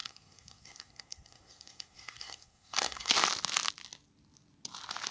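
Crisp crunching and crinkling in a few bursts, the longest about a second, as a frozen line and small gill net are hauled by hand up through an ice-fishing hole.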